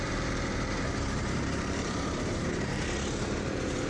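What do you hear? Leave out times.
Rental go-kart's small petrol engine running steadily under the driver as the kart drives around the track.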